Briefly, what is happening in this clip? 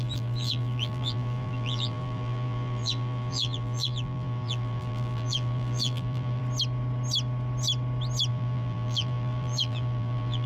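Newly hatched chicks peeping.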